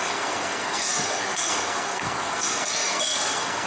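Short metallic clinks and rasps, five or six of them spread over a few seconds, from a hand wrench working the wheel nuts of a car wheel that is being refitted.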